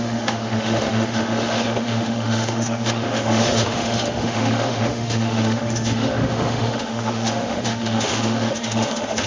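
Case compact track loader's diesel engine running with a steady low drone and a rapid mechanical clatter as the machine digs a footing trench with its bucket.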